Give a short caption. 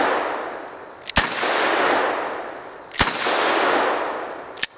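Ruger Security-Six .357 Magnum revolver firing .38 Special +P rounds.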